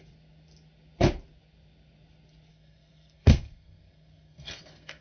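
Boxes set down on a cutting mat: a sharp knock a little under one and a half seconds in, and a louder knock about three and a half seconds in as a clear plastic parts organiser box is put down. Near the end comes a short clatter of small hard objects.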